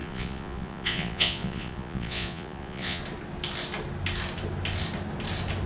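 Hand ratchet wrench being worked back and forth on a bolt of a Honda engine, in short clicking strokes at about two a second.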